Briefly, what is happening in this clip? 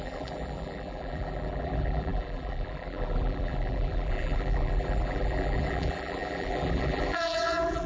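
A GBRf Class 66 diesel locomotive and its train of coaches passing.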